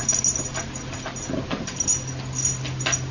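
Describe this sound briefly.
A cat rolling and pawing on a sisal-and-artificial-grass scratcher under a bristle brush arch: scattered scratching, rustling and jingly clicks.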